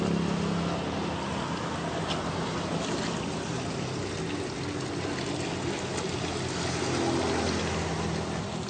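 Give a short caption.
Water trickling and splashing as a man's soapy head and body are washed and scrubbed by hand, over a steady low mechanical hum like a running motor.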